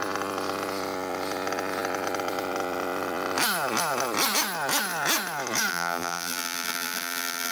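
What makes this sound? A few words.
nitro RC engine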